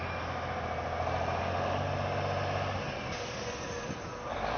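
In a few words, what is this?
semi truck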